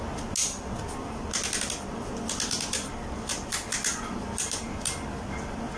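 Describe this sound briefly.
Lettered wooden rings of a laser-cut wooden cryptex combination lock being turned by hand, clicking as they rotate from letter to letter.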